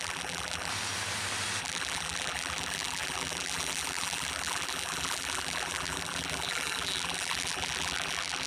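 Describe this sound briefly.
Diesel-hauled passenger train approaching and running past close by.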